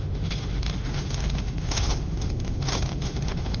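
Small clear plastic bag of diamond-painting drills crinkling as it is handled, with scattered faint crackles.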